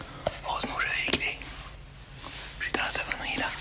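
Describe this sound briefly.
A man whispering in short phrases close to the microphone.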